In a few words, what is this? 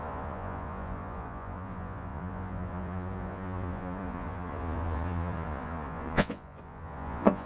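air rifle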